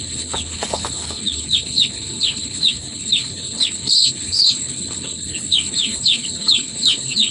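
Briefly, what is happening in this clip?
Aseel chick peeping over and over as it is held for eye-drop vaccination.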